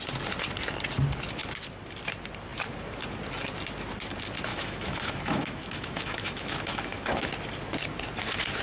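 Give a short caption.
A folded sheet of origami paper crinkling and crackling as it is creased and pressed by hand, in irregular small clicks and rustles.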